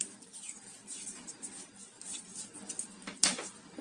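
PVC electrical insulating tape being unwound from the roll and wrapped tightly around a cable joint, with a run of short crackling peels. A sharper click comes about three and a half seconds in, and a knock comes near the end.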